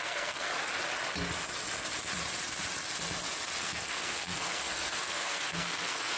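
Ground chicken, julienned carrots, celery and green peas sizzling in hot oil in a wok while a wooden spatula stirs them, scraping and knocking against the pan now and then. The sizzle is steady and grows a little brighter about one and a half seconds in.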